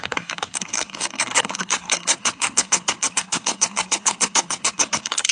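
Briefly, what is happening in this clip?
Hand ratchet with a T20 Torx bit clicking rapidly and evenly as it backs out the screws holding a dash midrange speaker.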